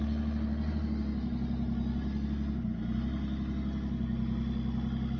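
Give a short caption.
Engine of a rock-crawling Jeep Cherokee buggy on big tires running steadily at low revs while crawling over rock ledges.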